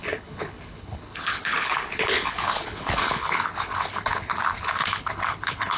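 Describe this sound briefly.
Cats eating from their bowls.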